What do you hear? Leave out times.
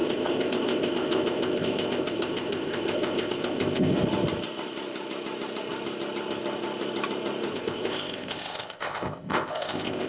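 Motobécane AV7 two-stroke single-cylinder moped engine, bored out with a 65 cc kit, running steadily just after its points ignition timing was set, sounding fairly healthy.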